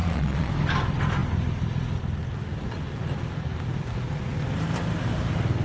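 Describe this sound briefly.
Diesel engine of a Caterpillar tracked excavator running steadily while it works. A few short metallic clanks come from the machine.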